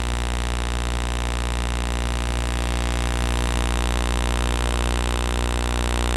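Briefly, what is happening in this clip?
Steady hiss with a low electrical hum, unchanging, with no distinct game sounds standing out.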